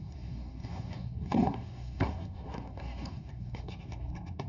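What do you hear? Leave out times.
Hands handling and unboxing a cardboard product box, sliding its sleeve off. A few sharp knocks and taps of cardboard are heard.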